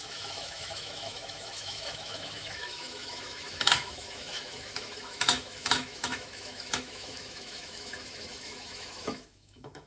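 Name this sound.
water tap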